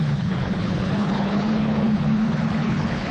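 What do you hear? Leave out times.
Yamaha jet ski engine running hard at planing speed, a loud steady drone over the rush of water spray.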